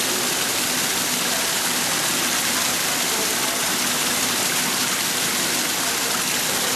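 Steady, even rushing noise with no breaks or strokes.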